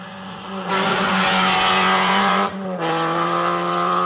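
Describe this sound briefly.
Rally car engine at full throttle.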